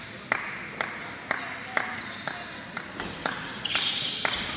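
Badminton rally: sharp racket hits on the shuttlecock, about two a second. Sports shoes squeak on the court floor near the end.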